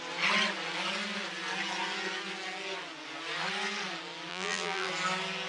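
GoPro Karma quadcopter's four electric motors and propellers humming in flight, the pitch of the whine drifting up and down as the throttle changes. A short louder rush of noise comes about half a second in.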